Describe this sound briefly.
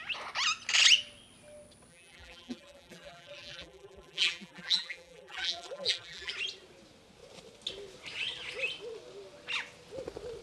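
Birds calling.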